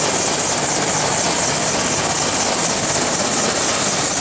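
Helicopter running on the ground with its main rotor turning: a loud, steady rush of rotor and engine noise with a thin, steady high whine over it.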